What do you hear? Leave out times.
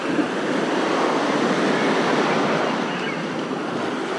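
Small waves breaking and washing up a sandy shore, a steady surf wash that swells and eases a little, with faint voices of people on the beach now and then.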